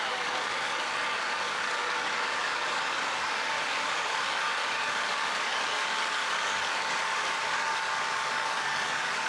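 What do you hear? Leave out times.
Antique farm tractor engines running steadily at low speed as tractors pass in a line, with crowd chatter underneath.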